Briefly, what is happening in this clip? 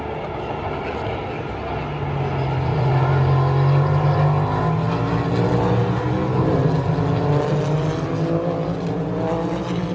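Several endurance race cars at full throttle on the circuit, one after another.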